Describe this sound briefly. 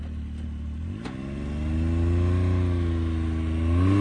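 Can-Am side-by-side's engine idling and revving up and down in several surges as it sits stuck in deep snow, straining to tow a stuck ATV free without success.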